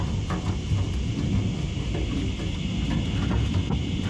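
A few light knocks and clunks from fitting a fuel tank under a car, over a steady low rumble. The sharpest knock comes near the end.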